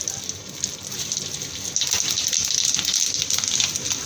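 Cumin seeds and asafoetida frying in hot oil in an iron kadhai, a steady sizzle with fine crackling that grows louder about two seconds in.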